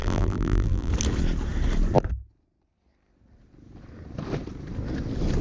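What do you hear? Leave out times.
Honda dirt bike riding slowly along a rutted trail: a low engine rumble mixed with wind and rumble on the rider's camera microphone.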